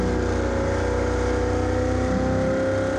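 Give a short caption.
Race jet boat's engine running hard at steady high revs.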